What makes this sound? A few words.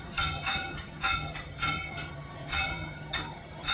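percussion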